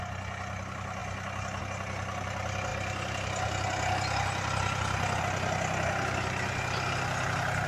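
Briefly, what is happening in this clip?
Tractor diesel engine running steadily under load while pulling a rotary hay rake, with a steady hum and mechanical clatter.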